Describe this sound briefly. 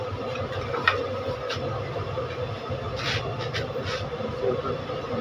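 A steady low hum, with a dozen or so short, sharp clicks and scrapes scattered over it.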